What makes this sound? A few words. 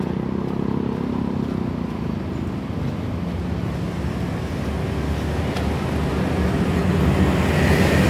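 motor vehicle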